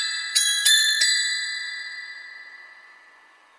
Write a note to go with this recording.
Brebières (Pas-de-Calais), Carillon de l'hôtel de ville (en extérieur sur la façade), Suite de ritournelles automatisées.